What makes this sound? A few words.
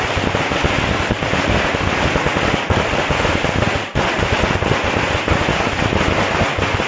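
firecrackers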